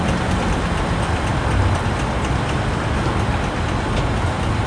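Steady low rumbling background noise of a busy outdoor street market, with a few faint clicks.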